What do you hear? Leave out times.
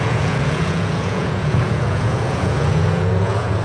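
Engines of several demolition derby pickup trucks running loudly together, a steady low rumble.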